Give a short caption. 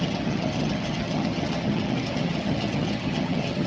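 Steady mechanical rumble with a constant low hum and a faint fixed tone, unchanging throughout.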